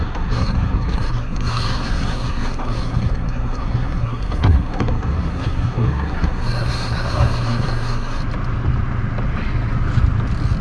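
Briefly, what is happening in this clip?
Steady low hum of a boat's idling motor under wind and water noise.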